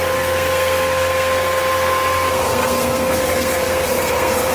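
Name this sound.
machine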